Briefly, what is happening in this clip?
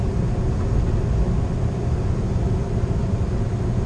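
Steady rumble of an Amtrak Superliner passenger car rolling along the track, heard from inside the car at its rear window, with a faint steady hum under it and a few light ticks.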